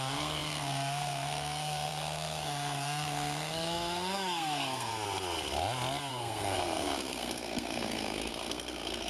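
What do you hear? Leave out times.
Stihl 026 two-stroke chainsaw cutting through a log at high revs, its pitch sagging several times as the chain loads up in the wood.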